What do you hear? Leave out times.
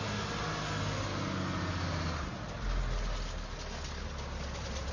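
Caterpillar C7 turbo-diesel engine of a Freightliner M2 truck running.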